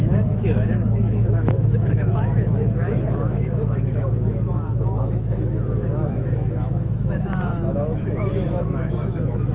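Japanese mini fire truck's small engine idling with a steady low hum, under indistinct chatter of people nearby.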